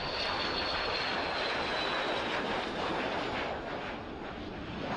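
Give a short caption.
Twin-engine business jet taking off at full thrust.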